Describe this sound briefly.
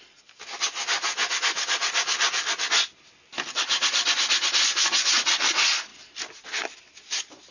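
Sandpaper rubbing down a hickory axe handle by hand.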